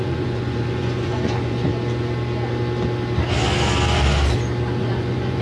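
A steady low hum with several fixed tones, and a person's voice breaking in for about a second some three seconds in and again near the end.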